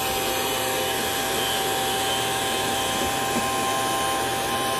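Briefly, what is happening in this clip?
Electric stand mixer running steadily, its twin beaters whipping egg whites and sugar into meringue.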